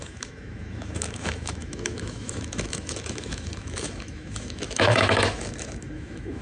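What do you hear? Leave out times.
Small plastic zip-lock bag crinkling, with light clicks of small metal hex keys and screws being handled.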